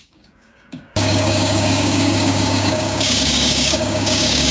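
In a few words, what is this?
lathe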